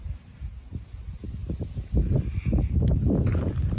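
Low, irregular thumping and rumble on the microphone of a handheld camera that is being moved. The noise grows much louder from about two seconds in.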